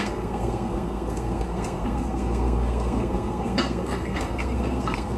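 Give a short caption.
Three cats eating from ceramic bowls.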